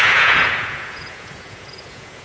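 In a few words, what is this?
rifle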